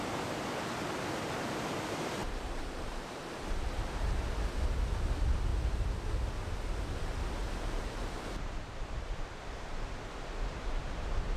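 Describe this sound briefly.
Rushing whitewater of a mountain creek.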